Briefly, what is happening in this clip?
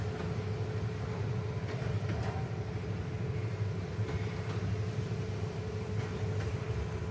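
Double-stack intermodal well cars rolling past close by: a steady rumble of steel wheels on rail with scattered clicks, and a steady tone running under it.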